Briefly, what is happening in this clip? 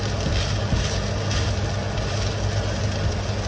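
Food frying in oil in a pan: a steady sizzle with light crackling over a constant low hum.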